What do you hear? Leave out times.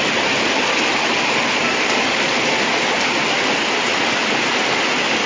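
Shallow river water running over flat rock shelves and small riffles: a steady rushing with no change.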